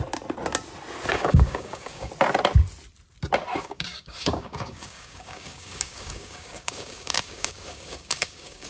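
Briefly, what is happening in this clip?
Hands opening a paperboard tumbler box: the flaps rub, scrape and tear.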